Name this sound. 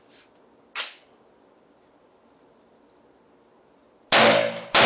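rifle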